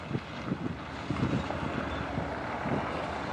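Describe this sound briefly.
Wind buffeting the microphone in irregular low gusts, over the steady distant rumble of an approaching freight train's diesel locomotives.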